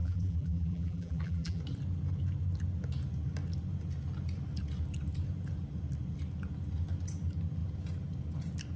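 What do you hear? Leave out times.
Baby macaques chewing and biting pieces of grilled meat, with irregular short clicks and smacks. A steady low hum runs underneath.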